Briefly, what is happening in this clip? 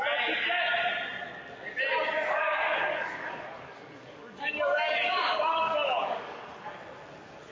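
Dodgeball players shouting calls across a large, echoing gym, with rubber balls thudding on the hardwood floor and one loud ball smack late on.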